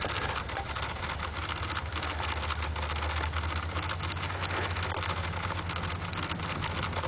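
Insect chirping steadily, a short high chirp about twice a second, over a low hum. A sharp click comes about half a second in, and a louder one about four and a half seconds in.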